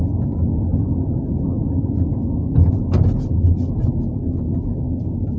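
Steady in-cabin rumble of a Ford Connect's 1.8 TDCi diesel engine and tyres while the van drives slowly. A single thump with a sharp knock comes about two and a half seconds in.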